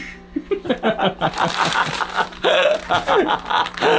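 Men laughing: a run of quick, breathy chuckles.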